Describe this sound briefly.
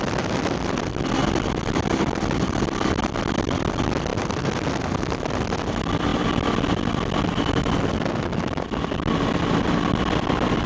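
Flex-wing microlight trike's engine running in flight with steady wind rush past the open cockpit, descending on approach to land. The engine note strengthens and eases off several times.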